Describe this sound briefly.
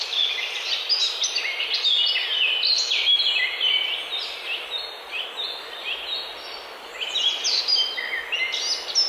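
Several songbirds singing, a dense, continuous chorus of short, quick high chirps and phrases, over faint steady background noise.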